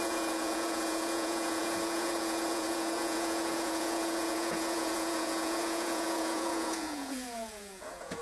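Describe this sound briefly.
Vacuum cleaner motor powering a vacuum seeder, running at a steady pitch.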